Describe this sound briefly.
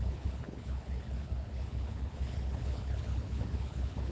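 Wind buffeting the microphone in a heavy, fluttering rumble, over the wash of choppy sea water.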